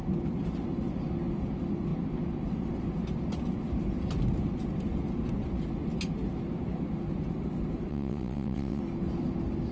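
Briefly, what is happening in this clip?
Cabin noise of an Airbus A321 taxiing, its CFM56 engines running at taxi power: a steady hum over a low rumble, with scattered faint clicks and rattles.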